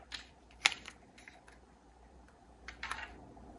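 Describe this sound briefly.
Small plastic miniature toy packages handled and set down on a tabletop: a few light clicks and brief scrapes.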